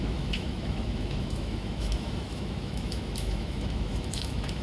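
Scattered light clicks and crackles of a cooked prawn's shell being peeled apart by hand, over a low steady rumble.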